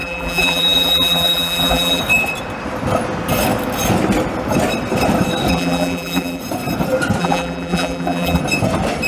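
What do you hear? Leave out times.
Düwag TW6000 articulated tram running on street track, the wheels rumbling over the rails with short high-pitched wheel squeals several times as it takes curves.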